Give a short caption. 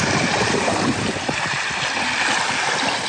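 Small lake waves washing onto a sand-and-pebble shore, with wind buffeting the microphone.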